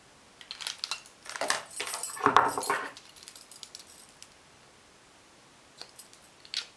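Small metal objects clinking and jangling as hand tools are handled and put down. A busy cluster of clinks begins about half a second in and is loudest just past the middle, followed by a few light clicks near the end.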